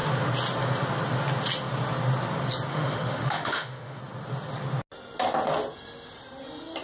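Kitchen scissors snipping through cavolo nero leaves and stems: about five sharp snips, roughly a second apart, over a steady low hum. After a break near the middle, a brief rustling clatter as the cut leaves are tipped into a pan.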